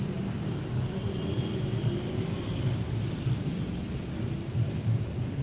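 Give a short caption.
Low, steady diesel engine rumble with a slight pulsing beat.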